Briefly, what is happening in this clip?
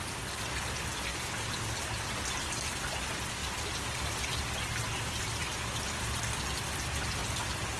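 Steady rain falling, with a few sharper drips.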